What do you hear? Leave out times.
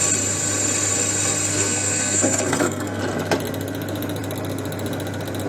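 Electric drill running while a freshly hand-sharpened twist bit cuts cleanly into lubricated soft steel, throwing long spiral chips.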